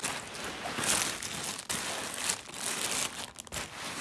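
A garment tote bag rustling and crinkling as it is handled, loudest about a second in.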